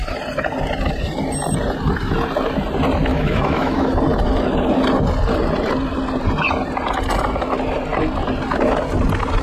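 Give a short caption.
Mountain bike being ridden along a dirt trail: continuous rolling and riding noise, broken by scattered clicks and knocks from the bike over the ground.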